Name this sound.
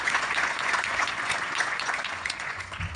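audience applause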